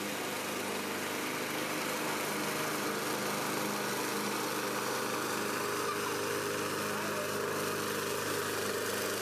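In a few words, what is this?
lawn mower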